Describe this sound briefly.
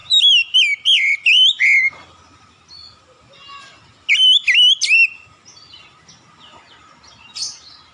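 Oriental magpie-robin (kacer) singing.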